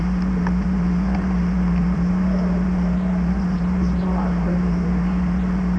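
A steady low electrical hum on an old home-video recording, with faint, indistinct voices of people murmuring behind it.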